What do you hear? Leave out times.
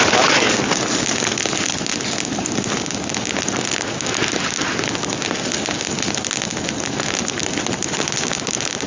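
Wood campfire crackling.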